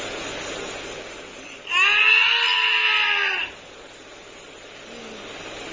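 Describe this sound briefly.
A boy's wordless cries.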